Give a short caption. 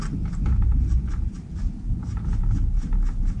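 Metal tongs and hands scraping and scratching in oil-bonded casting sand.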